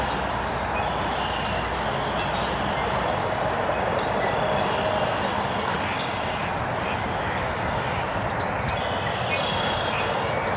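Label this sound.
birds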